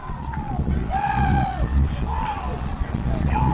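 Distant shouts from lacrosse players on the field: about four drawn-out calls, each rising and then falling in pitch, over a steady low rumble.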